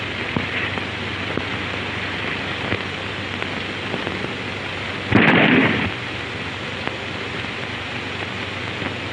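A single gunshot on an old film soundtrack: one sharp, loud crack about five seconds in with a short fading tail, over the steady hiss of the old recording. A couple of faint knocks come earlier.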